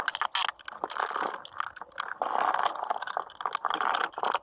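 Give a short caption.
Hands working apart a Milwaukee cordless circular saw's plastic housing and undoing its screws with a screwdriver: an irregular run of small clicks, rattles and scrapes of plastic and metal parts.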